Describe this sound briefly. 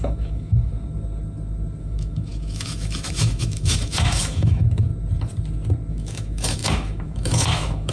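Kitchen knife slicing peeled onions on a bamboo cutting board.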